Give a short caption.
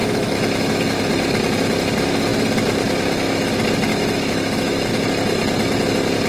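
50cc two-stroke scooter engine running at a steady raised idle while its carburettor's mixture screw is backed out a quarter turn at a time. The mixture is being leaned from rich, with the engine speed held steady, to find the point where the revs drop from too much air.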